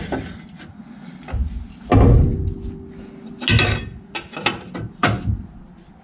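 Steel suspension parts and hand tools knocking and clinking. A heavy metal clunk about two seconds in rings briefly, and a sharp clink and several lighter taps follow.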